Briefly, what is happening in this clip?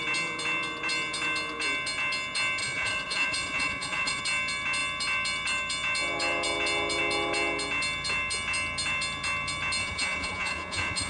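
Air horn of an approaching Union Pacific GE Evolution-series diesel locomotive sounding the grade-crossing signal: long, long, short, long.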